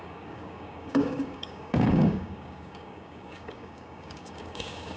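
Two sharp clacks under a second apart, the second louder, as hand crimpers close on a blue insulated ring terminal on a ground wire.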